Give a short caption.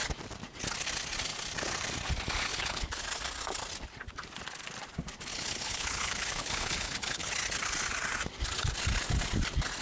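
Stiff wheel brush scrubbing a Volvo B5254T aluminium engine block wet with Prickbort cleaner: a rasping scrub in bursts with short pauses, and a few dull knocks.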